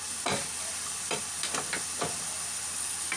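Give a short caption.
Ground beef sizzling as it browns in a frying pan with no oil added, cooking in its own fat, the sizzle growing slowly louder. A plastic spoon stirring it gives sharp taps and scrapes against the pan now and then.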